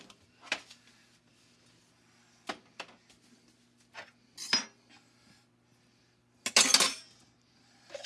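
Kitchen containers, jars and dishes being handled and set down on a countertop: a series of separate clinks and knocks, with a longer rattle about six and a half seconds in. A faint low hum runs underneath.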